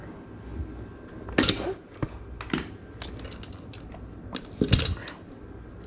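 Clinks, knocks and clatter of hand tools and metal motor parts being picked up and handled on the floor, with two louder knocks, about one and a half seconds in and about four and a half seconds in.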